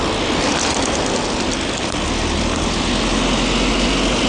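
Steady wind and road rumble of an e-bike ride, with a car running close by and a light click about two seconds in.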